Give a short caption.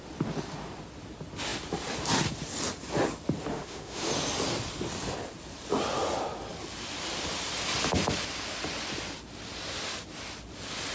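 A foam roller rolling and rubbing on carpet under a person's back.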